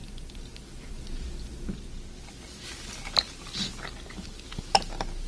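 Metal spoon scraping and scooping coconut-milk frozen dessert in a paper pint container. Small scattered clicks, two of them sharp, about three and four and a half seconds in.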